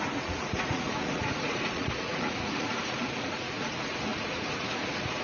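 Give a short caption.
Downpour: a steady hiss of heavy rain, with a few louder taps scattered through it.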